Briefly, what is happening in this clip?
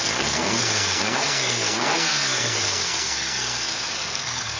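Fiat Abarth 1000 TC replica's carburetted four-cylinder engine idling.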